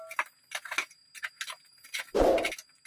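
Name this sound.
hammer and chisel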